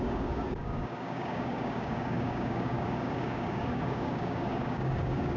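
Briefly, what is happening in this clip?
Steady indoor room hum from ventilation and machinery, with no voices.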